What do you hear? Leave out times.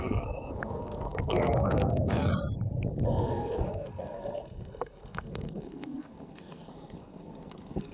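Muffled underwater sound from a camera held below the surface.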